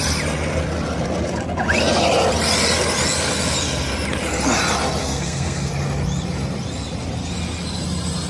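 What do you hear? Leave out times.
Electric motor of an HPI Sprint 2 Drift radio-controlled car whining up and down in pitch as it accelerates and slides, with its tyres scrubbing on concrete.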